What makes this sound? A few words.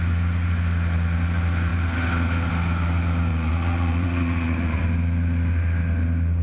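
airplane engine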